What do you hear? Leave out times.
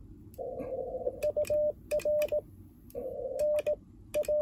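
Morse code (CW) tone of about 600 Hz from an Icom IC-705 transceiver.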